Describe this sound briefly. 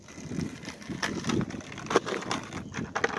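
Skateboard wheels rolling on asphalt.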